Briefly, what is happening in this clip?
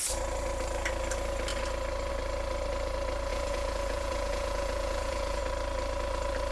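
A small motor running steadily.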